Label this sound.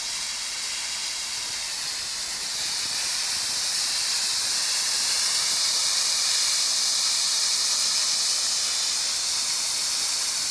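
firework fountain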